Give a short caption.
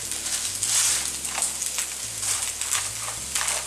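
Vegetables frying in an oiled pan: a steady sizzle with many small crackling pops.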